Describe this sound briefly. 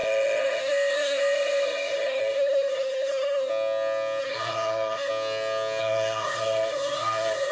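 Federal Signal Thunderbolt 1000T tornado siren wailing at a steady pitch, held at full speed, with its blower running. The sound swells and fades slowly as the rotating horn sweeps toward and away.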